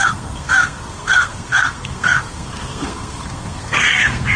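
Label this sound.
animal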